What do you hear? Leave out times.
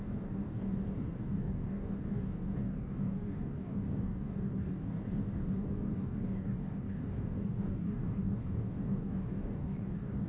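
Steady cabin noise of a Boeing 787-9 in flight, heard at a window seat: engine and airflow noise with a low, even hum.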